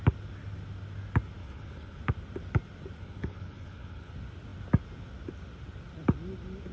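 Basketball bouncing on an asphalt court: about eight sharp thumps at irregular intervals.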